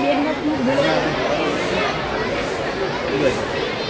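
A crowd of children chattering, with many voices overlapping at once.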